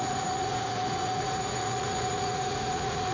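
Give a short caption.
Eufy X8 Pro self-emptying base station's suction motor evacuating the docked robot vacuum's dustbin.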